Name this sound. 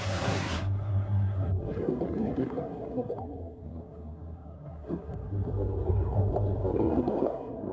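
water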